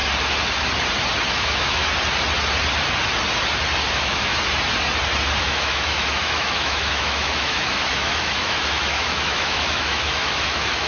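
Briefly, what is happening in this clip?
Steady rain falling on leaves and surrounding surfaces, an even hiss, with a low uneven rumble underneath.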